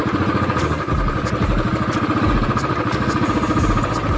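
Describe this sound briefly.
Royal Enfield Classic 350's single-cylinder engine running steadily as the motorcycle rides along a dirt track, heard from on the bike.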